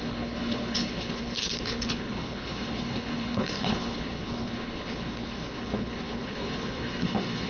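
Metal ice cream scoop working firm ice cream in a tub and on a stack: a few short clicks and knocks, the loudest two close together about three seconds in, over a steady low hum.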